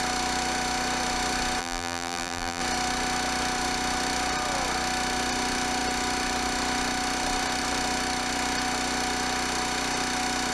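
Small gasoline engine of a RuggedMade RS322 log splitter running at a steady speed, warming up after a cold start in sub-freezing weather.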